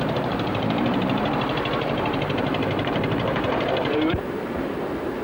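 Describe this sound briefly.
Outdoor camcorder sound.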